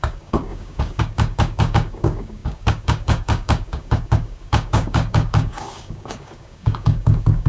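Rapid light tapping as white pigment ink is dabbed onto card stock, about five taps a second, pausing briefly near the end before starting again.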